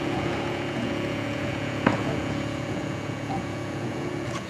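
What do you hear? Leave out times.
Prusa i3 RepRap 3D printer running mid-print.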